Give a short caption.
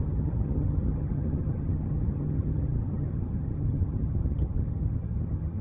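Car driving in highway traffic, heard from inside the cabin: a steady low rumble of tyres and engine, with a low hum that swells and fades a few times.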